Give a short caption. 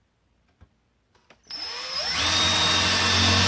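Cordless drill drilling rivet holes through an aluminum radiator fan shroud: a few light clicks.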